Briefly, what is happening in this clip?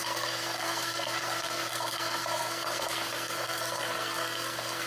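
Single-serve pod coffee maker brewing.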